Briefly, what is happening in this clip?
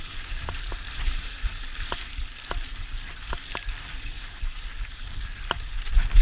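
Mountain bike rolling over a dry dirt singletrack, with steady wind on the microphone and tyre noise.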